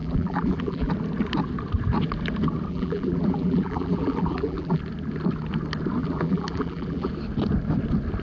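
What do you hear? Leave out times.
Muffled underwater noise picked up by a camera below the surface.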